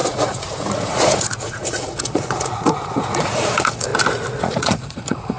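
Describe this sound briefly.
Scattered clicks, scrapes and rustling of hands working among the wiring under a truck's dash, pushing a plastic door buzzer module into its connector in the convenience center.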